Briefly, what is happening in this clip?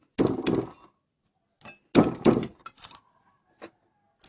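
Clatter of a kitchen knife and loose chillies and garlic cloves being handled on a wooden cutting board.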